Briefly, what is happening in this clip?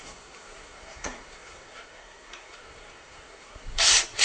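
DeWalt cordless drill driving 1 1/4 inch wood screws through a wooden furring strip into plywood, the motor running in short bursts.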